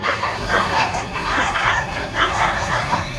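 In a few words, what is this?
dog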